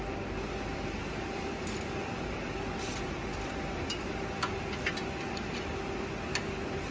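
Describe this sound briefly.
Steady workshop machinery hum with a held tone.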